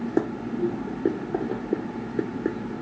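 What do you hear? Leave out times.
Fireworks display.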